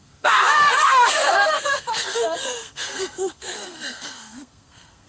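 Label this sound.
laughter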